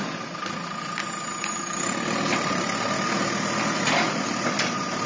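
JCB backhoe loader's diesel engine running steadily at low revs, with a thin, steady high whine over it.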